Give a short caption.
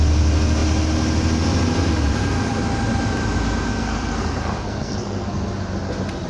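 Inside an Alexander ALX400 double-decker bus on the move: the engine and drivetrain run with a deep rumble, and their pitch rises and falls as the bus speeds up and slows.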